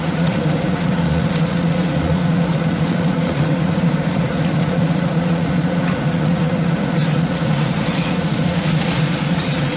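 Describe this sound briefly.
Rice being stir-fried in a wok: a steady sizzle with the metal spatula scraping and tossing the rice against the pan, and now and then a sharp click of the spatula on the wok. A steady low hum runs underneath.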